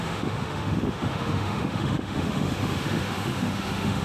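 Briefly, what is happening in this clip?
A moving vehicle's engine running at a steady pitch under road noise, with other traffic passing.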